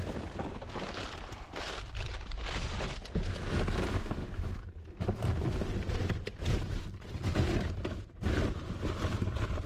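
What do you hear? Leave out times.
Bagged rubbish and loose litter rustling and crackling continuously as it is shifted around by hand in a dumpster, with a heavy low rumble of handling noise.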